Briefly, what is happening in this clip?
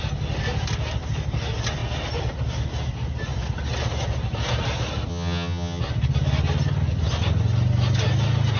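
Side-by-side UTV engine running under way on a trail.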